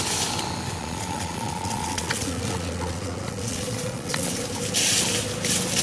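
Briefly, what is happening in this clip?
Bantam chickens scratching and pecking in dry leaf litter.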